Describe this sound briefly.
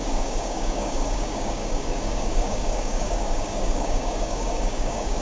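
Steady background hiss with a constant low hum.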